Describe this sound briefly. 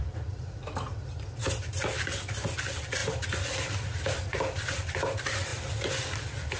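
Dry couscous being handled: a plastic packet rustling and the grains poured into a glass bowl.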